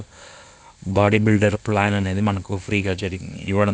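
A man talking, with a short pause a little after the start; a faint, steady, high-pitched tone runs behind the voice throughout.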